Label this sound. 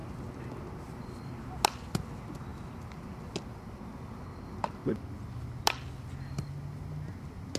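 softball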